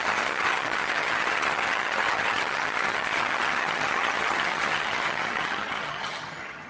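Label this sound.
applause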